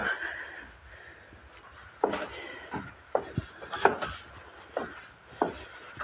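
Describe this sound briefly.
Footsteps going down a wooden staircase.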